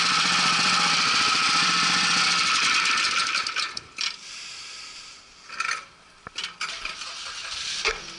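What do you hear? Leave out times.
Small single-cylinder petrol engine of a walk-behind cultivator running steadily as it warms up.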